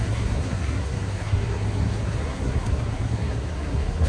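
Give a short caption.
City street traffic.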